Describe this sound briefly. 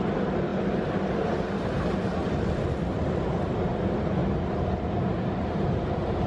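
Automated tunnel car wash heard from inside the car.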